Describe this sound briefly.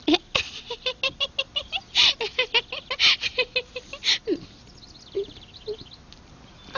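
A young woman laughing heartily in two long runs of quick ha-ha pulses.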